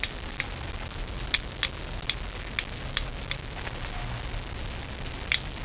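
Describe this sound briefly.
Small spring switch contacts inside a washing machine's water-level pressure switch clicking as they are pushed down by hand and released, making and breaking.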